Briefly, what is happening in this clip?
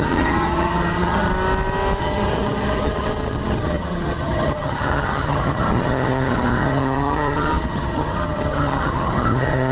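Rotax Max 125cc two-stroke kart engine at racing speed, its pitch climbing as it accelerates and dropping as it slows, several times over.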